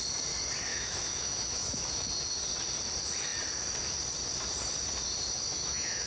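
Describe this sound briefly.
Night-time rainforest insect chorus: steady, high-pitched trilling from many insects.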